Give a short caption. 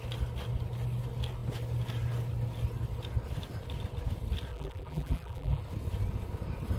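Footsteps of a person walking on an asphalt road, with a low rumble on the microphone from handling and air movement.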